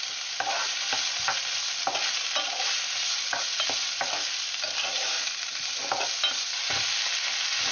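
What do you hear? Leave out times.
Diced onion landing in hot oil in a frying pan and sizzling loudly, stirred with a wooden spoon that clicks and scrapes against the pan.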